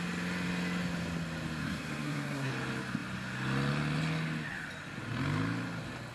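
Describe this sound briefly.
Off-road jeep's engine revving hard under load, its pitch repeatedly rising and falling as it climbs rough, rutted ground.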